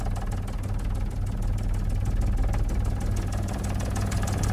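News helicopter's engine and rotor noise heard from aboard: a steady low drone with a fast, even chop.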